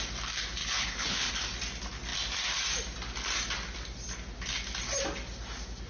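Five-week-old Entlebucher puppies scuffling and pattering about, with a couple of faint squeaks, over a steady low hum.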